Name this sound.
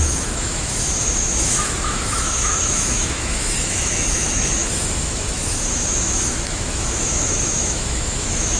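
insects, wild turkey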